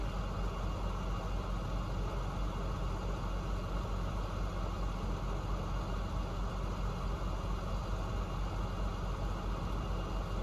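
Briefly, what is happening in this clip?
KamAZ truck's diesel engine running steadily.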